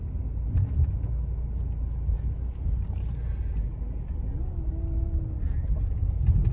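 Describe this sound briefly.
Car driving, with its engine and tyre noise a low, steady rumble heard from inside the cabin.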